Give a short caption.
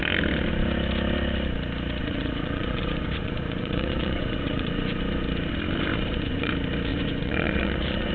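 Off-road vehicle engine running while riding along a dirt trail, its pitch rising and falling with the throttle.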